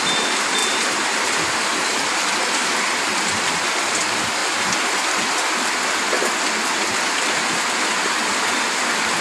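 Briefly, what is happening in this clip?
Monsoon rain pouring steadily: a dense, even hiss of falling water with no letup.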